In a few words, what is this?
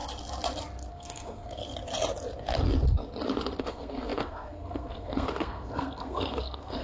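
chewing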